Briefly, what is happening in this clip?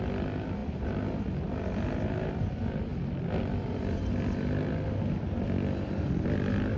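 Yamaha sport quad's engine running at speed as it is held in a wheelie, its pitch rising and falling with the throttle, over steady road and traffic noise.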